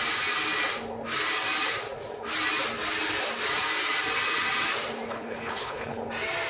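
Electric motors of a Huina radio-controlled toy excavator whirring in a high-pitched, drill-like way as it moves on its tracks in sand. The whirr stops briefly and starts again several times.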